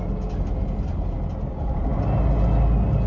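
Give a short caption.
Cabin sound of a 2005 MAN NL263 Lion's City city bus under way, its MAN D2866 inline-six diesel and Voith Diwa automatic gearbox giving a steady low rumble.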